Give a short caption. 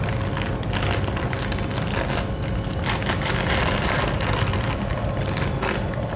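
Thin plastic sheet crinkling and rustling in scattered small crackles as hands roll soft khoya into a log inside it, over a faint steady hum.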